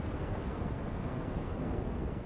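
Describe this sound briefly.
A motorcycle on the move under heavy wind rush on a helmet- or bike-mounted camera microphone.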